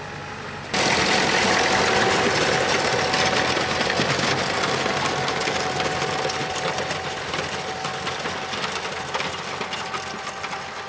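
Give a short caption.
Vintage tractor engine running steadily as the tractor plows snow with a front blade.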